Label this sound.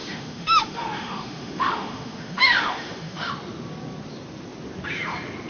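animal call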